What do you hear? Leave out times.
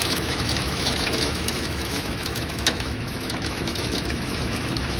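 Torrential wind-driven rain mixed with small hail from a supercell thunderstorm, pelting a wooden deck and a picnic table as a dense, steady hiss full of fine pattering ticks, with wind gusting on the microphone.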